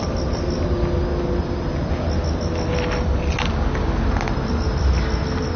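Black cat eating dry kibble from a plastic tub: a few sharp crunching clicks about a third of half a second in, just under three and a half seconds in and about four seconds in, over a faint, evenly pulsing insect chirp.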